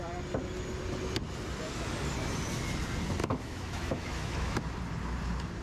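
Traffic passing on a wet road, a steady hiss of tyres on water that swells about half a second in and holds. Three sharp chops of a heavy curved knife into a wooden cutting block cut through it, spread a second or more apart.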